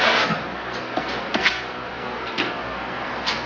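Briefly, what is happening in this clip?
An applicator scraping and dabbing thick waterproofing membrane into the seams and inside corners of a cement-board shower niche: a dozen or so short scraping strokes, unevenly spaced, over a steady hiss.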